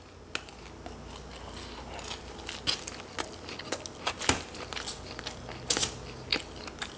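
Close-miked chewing of pizza crust dipped in blue cheese dip, with wet mouth clicks and lip smacks scattered throughout, over a low steady hum.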